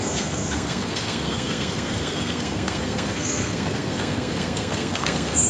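Steady rain falling, a continuous even patter of drops. Faint, short, high bird chirps come now and then, with the loudest brief sound near the end.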